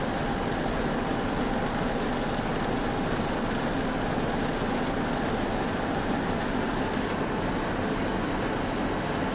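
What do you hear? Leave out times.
International 856 tractor engine running steadily as it tows a New Holland 36 pull-behind forage chopper and wagon, with the rattle of the chopper and wagon running gear over the engine.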